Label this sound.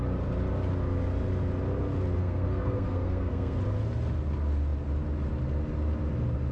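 UTV engine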